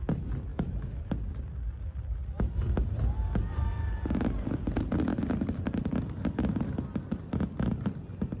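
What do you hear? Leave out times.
Fireworks display: aerial shells bursting overhead in a dense, irregular barrage of bangs and crackles over a low rumble.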